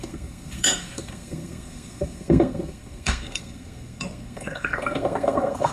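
A spoonful of baking soda tipped into a glass flask of vinegar, with a few glass clinks and knocks as the flask is stoppered. Then, about two-thirds of the way in, a steady rapid bubbling starts: carbon dioxide from the fizzing baking soda and vinegar reaction is escaping through a tube into a small glass of water.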